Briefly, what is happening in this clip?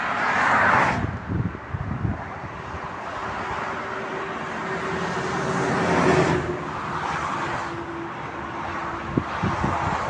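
Motorway traffic passing below: cars, vans and lorries go by one after another, each swelling and fading with tyre and engine noise.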